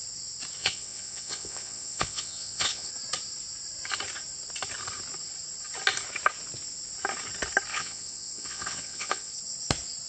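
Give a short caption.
Constant high-pitched chirring of insects.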